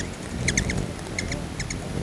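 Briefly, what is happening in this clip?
Hummingbirds buzzing around a feeder: a low, uneven hum of wingbeats with short, sharp chip calls in quick clusters.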